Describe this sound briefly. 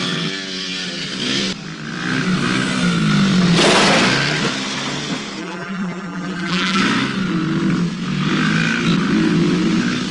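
Small dirt-bike engines revving up and down as they are ridden around.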